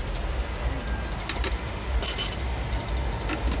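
Steady low rumble of background street traffic, with a few light clicks over it.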